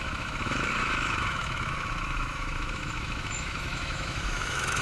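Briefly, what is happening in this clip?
Single-cylinder dual-sport dirt bike running along a gravel road, heard from on board, with wind noise over the camera microphone.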